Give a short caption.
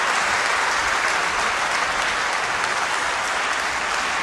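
Concert-hall audience applauding.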